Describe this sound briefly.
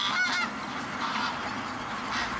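A large flock of greylag geese honking.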